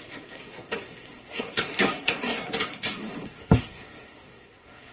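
Clicks and knocks of the bare sheet-steel chassis of an HP ProDesk 600 G1 small-form-factor PC being handled and turned, with one heavy thump about three and a half seconds in.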